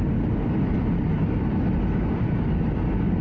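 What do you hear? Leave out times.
Airbus A320 cabin noise on approach: the steady, deep roar of the engines and airflow, with a faint whine above it.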